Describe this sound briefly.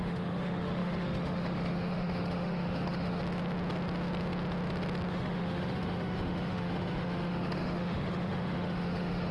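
De Havilland Beaver floatplane's nine-cylinder Pratt & Whitney R-985 radial engine and propeller droning steadily in cruise flight, heard inside the cabin: a strong, steady low hum under a constant rush of wind and engine noise.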